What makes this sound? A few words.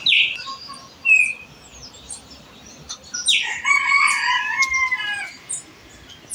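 rooster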